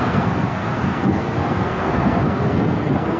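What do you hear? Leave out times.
Boeing 737 airliner's jet engines during the landing rollout: a steady rumble.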